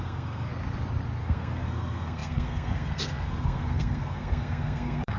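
A vehicle engine idling: a steady low hum with a few faint clicks over it.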